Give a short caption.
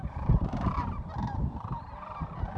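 A large flock of sandhill cranes calling all at once, many overlapping calls in a dense, continuous chorus.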